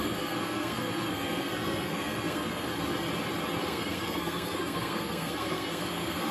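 A 1¼-inch LPG flamethrower torch burning with a steady, even rush of gas flame, preheating a model locomotive boiler for silver soldering.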